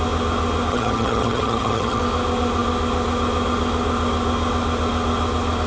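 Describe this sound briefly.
Steady drone of a ship's machinery, a low hum with several fixed higher tones over it that does not change in level or pitch.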